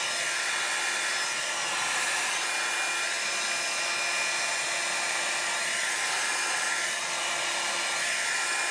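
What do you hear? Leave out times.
Handheld electric craft heat tool running and blowing air over wet alcohol ink on paper.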